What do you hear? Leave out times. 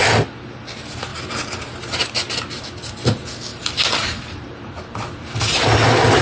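Handling noises on a workbench: a pencil scratching marks on a wooden blank around a paper template, with rustling of the paper and masking tape. Short scratches and clicks come at irregular intervals, with a few longer rustles.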